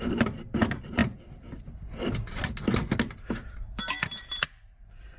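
Metal clanks and rattles as the old front lower suspension arm is worked off the car by hand. About four seconds in comes a brief, bright metallic ringing clink as the metal parts knock together or meet the paving.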